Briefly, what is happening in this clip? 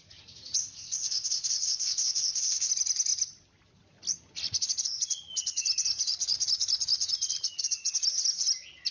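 A caged male olive-backed sunbird (sogon) singing loudly and without pause: long, very fast, high twittering trills broken by short chirps and a few falling notes.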